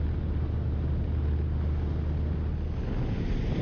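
Boat engine running under way, a steady low drone mixed with wind on the microphone and rushing water. About three seconds in, the drone drops away and rougher wind and water noise takes over.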